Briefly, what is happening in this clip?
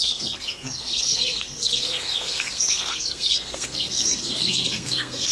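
A flock of small aviary birds, canaries among them, chirping and twittering without a break.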